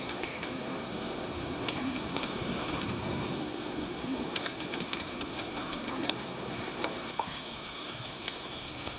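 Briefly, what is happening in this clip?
Scattered light clicks and ticks.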